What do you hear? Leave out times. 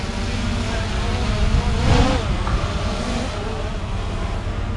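Small camera drone's propellers buzzing steadily during a test flight, the drone flying normally after its fall.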